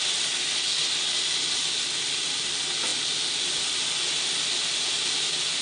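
Steaks searing in a hot frying pan, freshly turned onto their second side: a steady, hissing sizzle.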